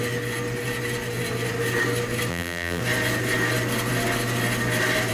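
14-inch Delta bandsaw driven by a 1.5 hp treadmill motor through reduction pulleys, running and being sped up with a triac controller: a steady low hum under a whine that rises slowly in pitch as the wheels gain speed.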